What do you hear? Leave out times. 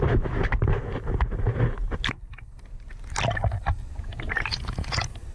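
Water sloshing and gurgling with scattered clicks and knocks.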